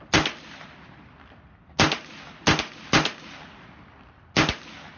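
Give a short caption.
Colt AR6951 9mm carbine firing semi-automatic, about thirty shots at an uneven pace, often in quick pairs and triplets.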